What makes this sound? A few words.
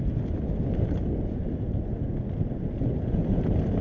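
wind noise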